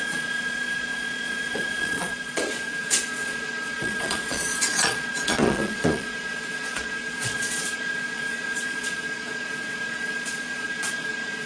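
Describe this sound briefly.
Steady electrical hum with a high whine underneath.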